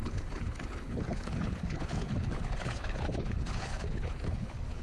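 Mountain bike rattling and clattering over a rough, stony trail on a fast descent, with a dense run of small knocks and ticks. Wind buffets the microphone throughout.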